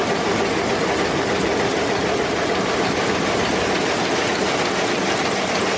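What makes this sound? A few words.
printing press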